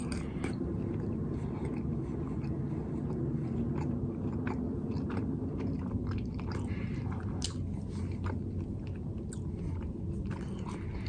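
A person chewing a mouthful of crispy breaded orange chicken, with soft scattered crunches and mouth clicks, over a low steady background hum.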